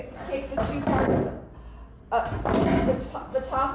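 Wooden mold boards and a cast plaster mold knocked, slid and set down on a workbench as the boards come off a two-part plaster mold. There are two scraping, knocking bursts, one about a second in and a louder one near three seconds.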